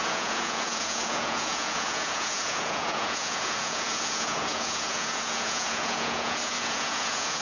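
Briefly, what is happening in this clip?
Automatic spray painting line running: a steady hiss of air spray guns and machinery.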